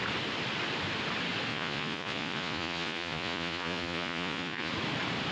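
Steady rushing noise with a few faint short ticks.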